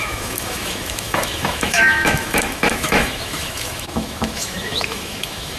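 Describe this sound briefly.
Fingers squishing and mixing butter and spices in a glass bowl.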